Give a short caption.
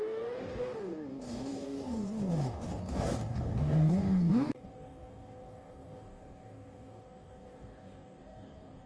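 Steady whine of a DJI Phantom quadcopter's motors and propellers.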